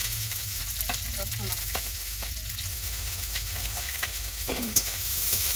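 Chopped onion and garlic sizzling in hot mustard oil in a steel kadai, stirred with a metal spatula that clicks and scrapes against the pan; one sharp click about four and a half seconds in.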